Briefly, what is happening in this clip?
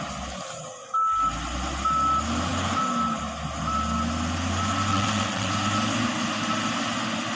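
Diesel engine of a LiuGong motor grader running steadily under load.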